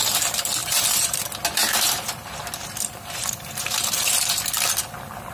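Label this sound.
clam shells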